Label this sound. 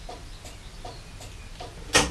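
flasher relay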